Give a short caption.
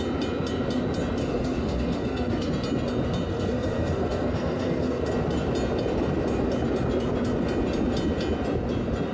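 Amtrak Superliner bi-level passenger cars rolling past on a curve, their wheels clicking over the rails in a quick, even rhythm.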